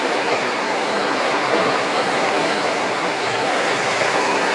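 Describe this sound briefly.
Steady rushing of flowing water, as from a nearby stream or river, with no break.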